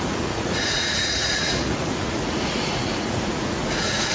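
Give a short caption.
A woman breathing slowly and faintly while holding a hanging backbend stretch.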